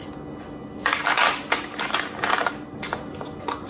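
Hands handling small plastic bags and containers of diamond painting drills: a cluster of light plastic clicks and rustles about a second in, then a few softer clicks and ticks.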